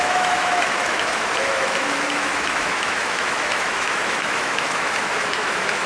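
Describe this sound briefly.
A large audience applauding steadily.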